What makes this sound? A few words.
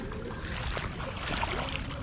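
wading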